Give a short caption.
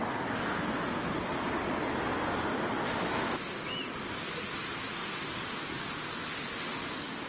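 Steady road-traffic noise from vehicles of an emergency-service convoy driving past, with no siren sounding.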